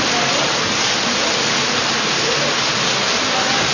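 Steady rain falling, an even hiss of drops on the ground and nearby surfaces.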